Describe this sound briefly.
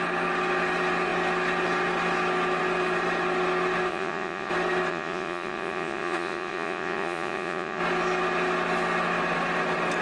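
Electric potter's wheel running at a constant speed.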